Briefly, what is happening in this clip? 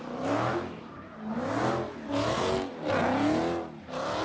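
Dodge Challenger doing donuts on asphalt.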